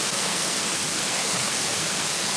Walking Holme Bilberry Sinkhole
Hovering in the centre of the sinkhole.